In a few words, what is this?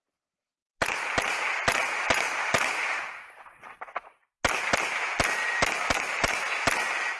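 gunshots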